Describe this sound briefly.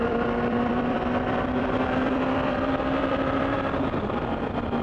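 Motorcycle engine climbing steadily in revs.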